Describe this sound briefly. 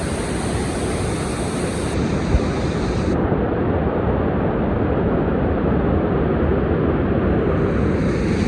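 Steady rushing noise of a fast, rocky mountain river in white water, mixed with wind buffeting the microphone.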